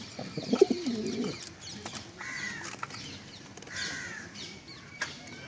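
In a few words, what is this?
pigeon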